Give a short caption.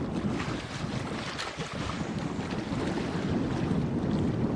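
Wind buffeting the microphone: a steady, loud rushing noise with brief crackling gusts.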